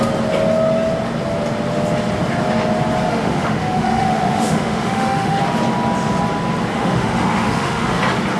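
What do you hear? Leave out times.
HK100 electric multiple unit's traction motors whining as the train accelerates, several tones climbing steadily in pitch together, over the rumble of the train running on the rails.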